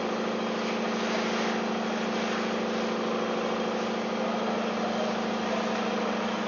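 Steady low machine hum with a few higher tones over it, unchanging throughout, with faint scratches of a marker writing on a whiteboard.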